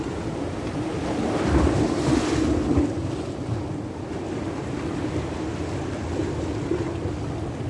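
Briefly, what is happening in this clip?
Water washing and lapping against a rocky shore, with wind on the microphone.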